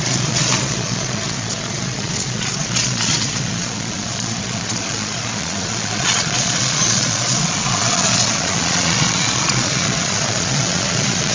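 A steady low motor hum under a wash of noise, with a few faint clicks and rustles scattered through it.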